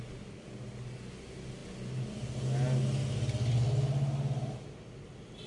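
A motor engine running with a low, steady hum that swells louder about halfway through and drops off suddenly about four and a half seconds in.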